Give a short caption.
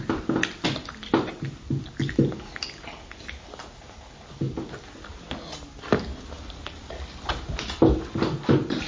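A toddler's mouth sounds while eating.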